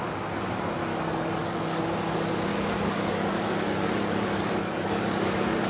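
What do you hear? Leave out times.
Supercar engines at full-throttle launches. A Ferrari Maranello's V12 idles.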